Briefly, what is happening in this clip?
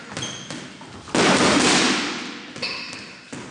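Boxing gloves striking a hanging heavy bag.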